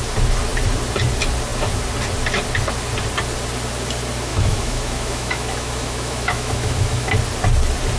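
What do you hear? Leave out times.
Hand screwdriver turning out the screws of a receiver chassis's sheet-metal bottom panel: small, irregular metallic clicks and ticks.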